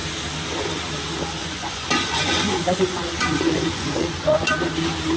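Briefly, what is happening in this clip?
Meat being stirred into a pot of sizzling masala: a steady frying sizzle, with a metal spoon scraping and clicking against the pot now and then.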